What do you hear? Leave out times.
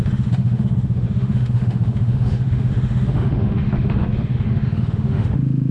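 Motorcycle engine running while the bike is ridden along a rough rural track, heard from the rider's seat.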